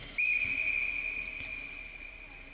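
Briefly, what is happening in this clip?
A referee's whistle.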